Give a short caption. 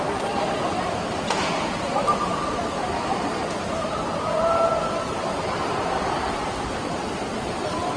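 Spectators cheering and shouting in high voices, in two bursts.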